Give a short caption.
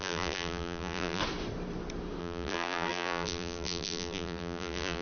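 Clicks, taps and rustling of plastic tubs and spice bottles being handled on a kitchen counter.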